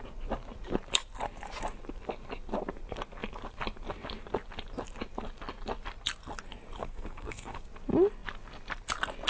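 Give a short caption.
Close-miked eating of spicy snails: biting and chewing the soft, slippery snail meat.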